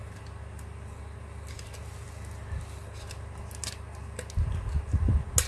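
HUAWEI P20 lite smartphone parts being handled: a few light clicks, then from about four and a half seconds in, louder low bumps and rustling as the phone body and display panel are turned over and pulled apart.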